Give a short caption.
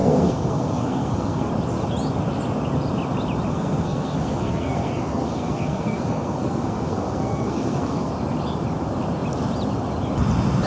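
Outdoor ambience of birds chirping and calling over a steady low engine hum.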